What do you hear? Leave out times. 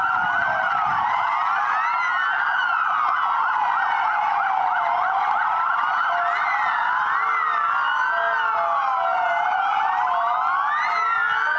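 Sirens of many fire-brigade vehicles sounding at once and out of step, a tangle of overlapping rising and falling wails.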